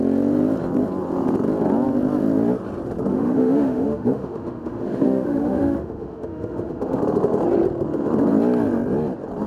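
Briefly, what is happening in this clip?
Dirt bike engine running under the rider, its note rising and falling again and again as the throttle is worked.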